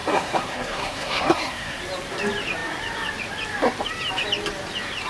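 Domestic chickens clucking faintly, with short high chirps scattered through the middle and later part.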